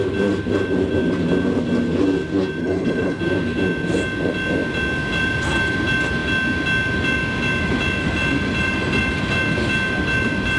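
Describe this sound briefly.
Freight cars rolling past on steel wheels: a steady rumble with clatter over the rail joints. A grade-crossing bell rings over it in steady high tones.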